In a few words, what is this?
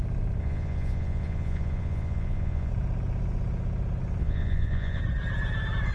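horse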